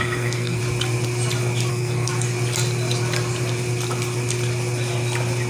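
Nut shells cracked open by hand, making small irregular clicks and snaps, with one sharper crack about two and a half seconds in. A steady low electrical hum runs underneath.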